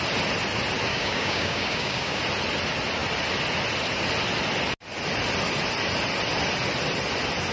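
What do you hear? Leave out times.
Tall waterfall plunging down a rock face into a pool: a steady, full rush of falling water.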